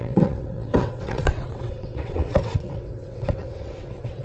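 Steady low hum of a small aquarium's filter, with about six sharp, irregular knocks and clicks over it; the loudest comes about a second in.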